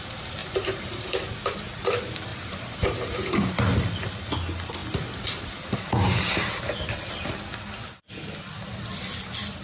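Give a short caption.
Kitchen handling sounds at an open aluminium pressure cooker as oil goes in and whole spices are added.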